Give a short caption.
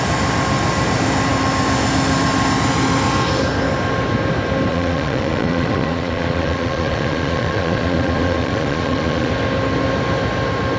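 Amtrak Southwest Chief train pulling away behind GE Genesis diesel locomotives: the engines run with a steady rumble and a high, steady whine over the constant noise of the moving train.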